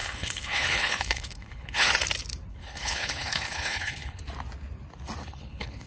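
Footsteps crunching on loose white decorative rock, several gritty crunches with the loudest about one and a half seconds in.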